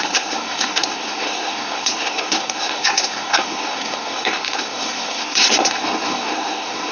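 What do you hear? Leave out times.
Spring-loaded desoldering pump (solder sucker) being cocked and fired while a diode is desoldered, with handling knocks of the circuit board and tools.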